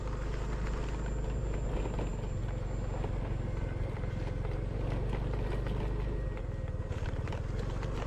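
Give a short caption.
Motorcycle engine running steadily under way on a rough dirt track, with constant rattling and knocking from the bike's loose bodywork over the bumps (its front body panel is cracked).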